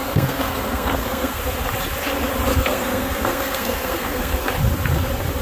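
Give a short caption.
Honey bees swarming in the air, a steady massed buzzing hum.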